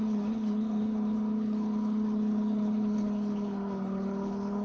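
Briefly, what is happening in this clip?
BMC Procity city bus under way, heard inside the cabin. Its fans give a loud, steady humming over the Cummins ISB6.7 diesel.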